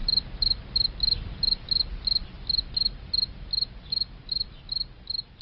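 Cricket chirping: short high chirps repeating evenly, about three a second, over a low steady rumble, cutting off suddenly near the end.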